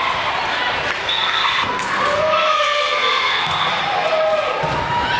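Volleyball gym sounds: young players' and spectators' voices shouting, calling and cheering in overlapping drawn-out calls, with a few sharp thumps of the ball being hit or bounced.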